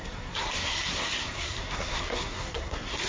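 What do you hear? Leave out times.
A large hooked salmon thrashing and splashing at the water surface, in repeated short splashes, over a steady rumble of wind on the microphone.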